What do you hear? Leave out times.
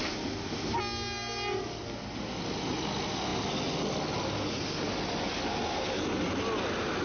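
Plasser & Theurer PBR-400U-RS ballast regulator coming out of a tunnel and passing close by, its diesel engine growing louder as it nears.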